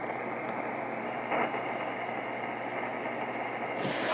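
JRC NRD-545 shortwave receiver hissing with steady static on an empty sideband channel around 13270 kHz, its tone narrowing slightly as the filter width is changed. A short burst of hash cuts through about one and a half seconds in, and a louder crackle comes near the end; the interference is suspected to come from an electric fence.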